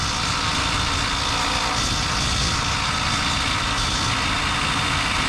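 A power wrench running steadily and loudly as it spins a nut off an engine mount bolt, cutting off suddenly near the end.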